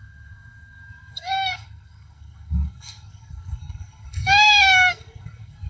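Sphynx cat meowing twice: a short falling meow about a second in, and a longer, louder meow that rises and falls near the end. A soft thump comes between them.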